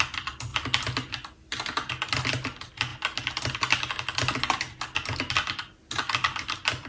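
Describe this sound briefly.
Continuous typing on a Keychron K2 mechanical keyboard with Gateron Red linear switches.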